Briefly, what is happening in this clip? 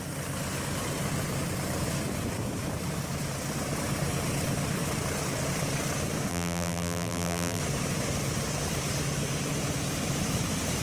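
Boeing B-17's Wright R-1820 Cyclone radial engines running at idle with their propellers turning.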